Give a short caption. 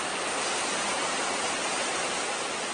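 Mountain stream rushing over a shallow rocky bed: a steady rush of water.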